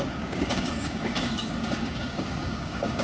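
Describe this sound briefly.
Pakistan Railways passenger coaches rolling past close by: a steady rumble with the wheels clattering over the rail joints.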